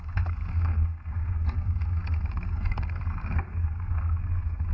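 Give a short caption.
Mountain bike ridden fast over a leaf-covered dirt trail: a steady wind rumble on the microphone with frequent sharp clicks and rattles from the bike and its tyres going over bumps.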